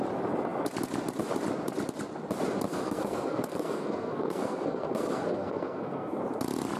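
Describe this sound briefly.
Mass fireworks going off all around.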